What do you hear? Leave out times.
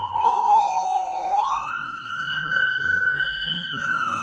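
Steady street and traffic noise.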